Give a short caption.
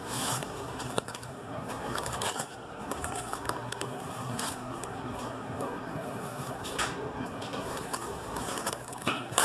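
Newspaper crinkling and tearing as a teething kitten bites and claws at it, an irregular run of sharp paper crackles and rips.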